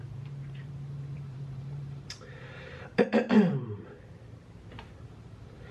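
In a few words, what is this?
human voice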